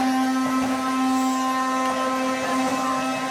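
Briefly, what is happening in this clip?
Wooden axles of ox carts singing as the wheels turn: a continuous droning wail of several overlapping pitches, steady with small shifts in pitch.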